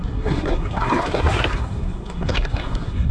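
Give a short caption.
Small waves on a lake lapping and splashing close to the microphone, over a steady low wind rumble.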